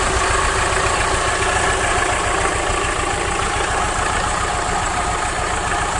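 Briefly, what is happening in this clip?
Alfa Romeo 156 2.0 Twin Spark 16-valve four-cylinder engine idling evenly on petrol. No rattle from the cam variator or the timing gear can be heard.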